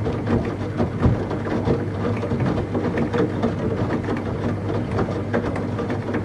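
Samsung WD90K6B10OW washer-dryer running partway through a wash: a steady low hum with irregular light clicks and knocks.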